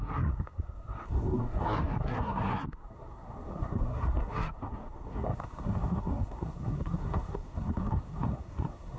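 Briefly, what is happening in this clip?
Splashing as an action camera is lowered into a shallow creek.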